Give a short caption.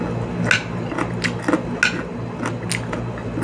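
Metal spoon and fork clicking and scraping against a plastic food tray, with chewing between the clicks. A few sharp clicks stand out over a steady low hum.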